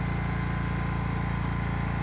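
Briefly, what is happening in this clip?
Troy-Bilt Bronco riding lawn mower's engine idling steadily.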